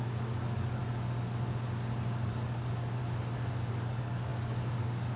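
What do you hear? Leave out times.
Steady low mechanical hum of background machinery, even in level with no revving or change in pitch.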